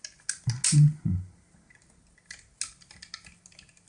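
Small clicks and scrapes of a hex driver turning a tiny hex bolt out of a plastic drone camera mount, with handling knocks, the loudest cluster about a second in.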